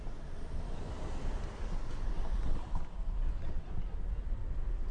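Wind buffeting the microphone of a camera riding along on a moving bicycle: a loud, fluttering low rumble, with a broader hiss swelling about a second in and fading again by three seconds.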